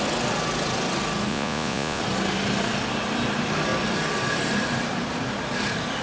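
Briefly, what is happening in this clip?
City street traffic: a steady, even din of passing vehicles with a low engine hum.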